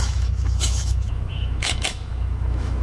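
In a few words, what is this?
pistol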